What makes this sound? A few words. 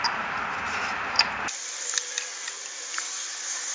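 compression tester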